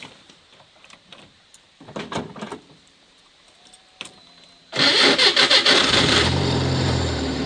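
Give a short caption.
A few soft clicks and knocks.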